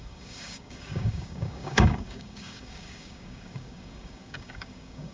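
Glove box lid of a 2015 Jaguar F-Type R Coupe being pushed shut: some handling rustle and soft knocks, then one sharp thud as the lid latches about one and a half seconds in, with a few faint clicks later.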